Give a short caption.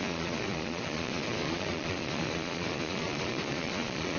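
Steady rushing of a mountain stream in flood, an even noise with no breaks.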